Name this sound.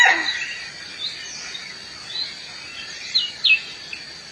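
rooster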